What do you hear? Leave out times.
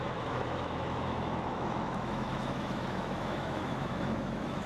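Steady noise of heavy truck engines running, with a low engine hum throughout, from fire trucks and water tankers at the scene.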